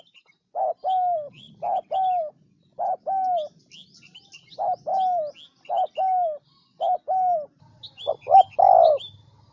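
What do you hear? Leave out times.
Wild pigeons cooing, a recording played as a trapping lure.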